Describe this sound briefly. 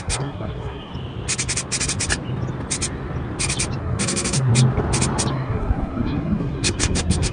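Short bursts of fast scratching strokes, each burst a quick run of several strokes, repeating with brief pauses between. This is hand work on the small model car's body.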